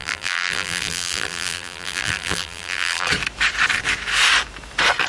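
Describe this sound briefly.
Small items being handled and set down on a wooden board: light knocks, clinks and rustling.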